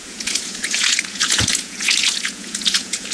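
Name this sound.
mud plastering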